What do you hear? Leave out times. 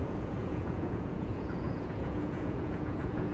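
Escalator running while being ridden.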